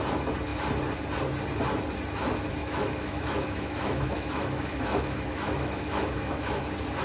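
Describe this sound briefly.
Front-loading washing machine running through its wash cycle.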